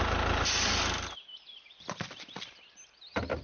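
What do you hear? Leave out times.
Diesel tractor engine sound running steadily.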